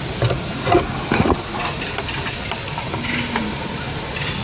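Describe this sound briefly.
Insects chirring in a steady high chorus, with scattered light crackles and snaps of dry leaves and twigs.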